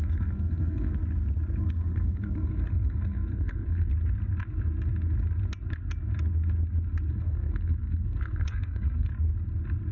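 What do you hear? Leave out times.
Steady loud low rumble of wind buffeting and road vibration from a bicycle rolling on asphalt, picked up by a camera mounted on the bike's seat post, with scattered small clicks and knocks from bumps in the road.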